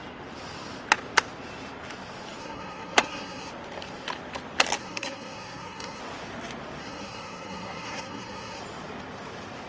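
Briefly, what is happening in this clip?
Plastic-wrapped cargo being pulled and unstrapped from a scooter by hand, giving a few sharp clicks and knocks over steady street noise.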